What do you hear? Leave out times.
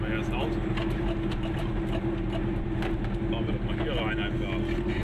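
A car's engine and road noise heard from inside the cabin while driving, a steady low hum.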